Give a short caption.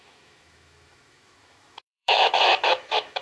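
Yaesu FT-60 handheld radio receiving UHF military satellite (satcom) traffic through its speaker.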